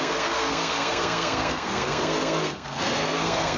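Lucas Oil Equalizer monster truck's engine revving hard in repeated surges, the throttle lifted and pressed again about once a second, with a short drop in the engine sound near the end.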